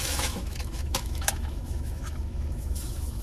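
Paper food wrapping rustling briefly, then a few small clicks as food and packaging are handled, over a steady low hum.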